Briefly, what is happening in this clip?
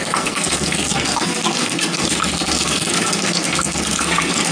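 Water from a small tabletop rock-style waterfall fountain falling steadily down its channel and splashing into the basin, a continuous trickling splash.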